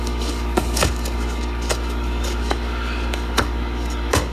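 Light knocks and clicks of CNC-cut plywood finger-jointed box panels being handled and fitted together, about six taps, the sharpest near the end, over a steady low hum.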